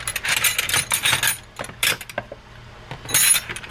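Metal hand tools clinking and clattering in several short bouts as someone rummages through a tray of wrenches and sockets for a 12 mm wrench.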